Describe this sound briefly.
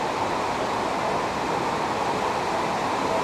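Steady rushing of fast-flowing floodwater around trees and an inflatable rescue raft.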